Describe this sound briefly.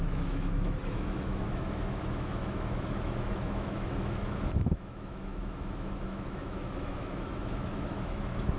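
Fiatagri 88-94 tractor's 3.9-litre turbocharged diesel engine running steadily under way, heard from inside the cab.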